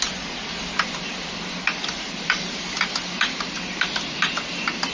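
Front-panel push buttons of a Magnet CD-10 CD player pressed over and over: a dozen or so sharp clicks, roughly two a second. The player powers up but does not respond to the presses: the buttons work only now and then.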